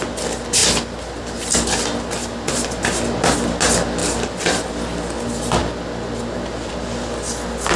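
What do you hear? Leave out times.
A deck of tarot cards shuffled by hand, with a card drawn and laid onto a cloth-covered table. The card noise is faint.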